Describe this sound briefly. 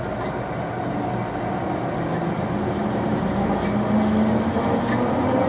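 DoAll vertical band saw running, its variable-speed pulley drive being sped up.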